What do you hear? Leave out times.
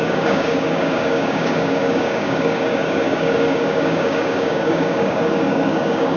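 Universal Instruments Advantis AX-72 pick-and-place machine running.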